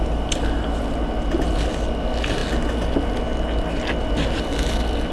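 Steady low background hum with a faint high whine, broken by a few small clicks and crunches as a sauce-soaked corn cob is handled and bitten into, the bite about three and a half seconds in.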